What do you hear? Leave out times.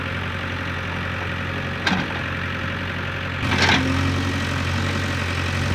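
JCB 3DX backhoe loader's four-cylinder diesel engine running steadily while the backhoe digs and moves soil, with several short metallic clanks from the arm and bucket scattered through.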